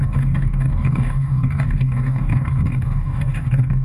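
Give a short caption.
Steady rush of wind and water on an A-Class foiling catamaran sailing at speed, with spray coming off the hull. A heavy, constant low rumble from wind buffeting the camera's microphone runs beneath it.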